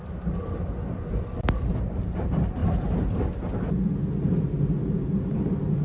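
Steady low rumble of the Sunrise Express sleeper train running, heard from inside the carriage, growing louder about half a second in, with one sharp click a little over one and a half seconds in.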